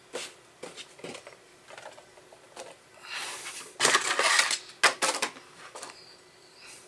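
Clear plastic packaging insert from a Funko Pop box being handled: light plastic clicks and taps, then a loud crinkling rustle about three and a half to four and a half seconds in, followed by two sharp clicks.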